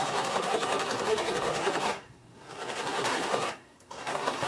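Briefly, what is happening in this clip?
Electric sewing machine stitching along a folded fabric belt tie.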